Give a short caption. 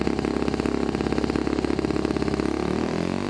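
Saito FA-40a single-cylinder four-stroke model engine with its original carburettor, running loud on a flywheel dyno. It idles.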